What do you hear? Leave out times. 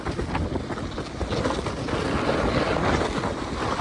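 Wind rushing over the microphone, a steady dense noise heaviest in the low range, with a few slow surges.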